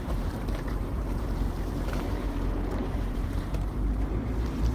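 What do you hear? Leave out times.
Steady low rumble of a motorboat under way, with wind buffeting the microphone and water washing past the hull.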